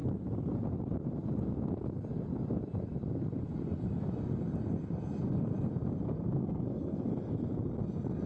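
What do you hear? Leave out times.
Aero L-39 Albatros jet trainers taxiing, their turbofan engines running in a steady loud rush with a faint high turbine whine that drifts in pitch.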